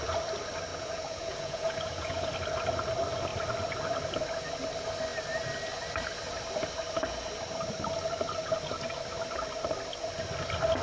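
Underwater ambience on a scuba dive: divers' exhaled air bubbling up from their regulators, over a steady hum with scattered sharp clicks and crackles.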